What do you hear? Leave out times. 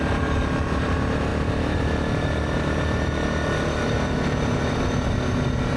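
ATV engine running steadily at road speed over a dense low rumble.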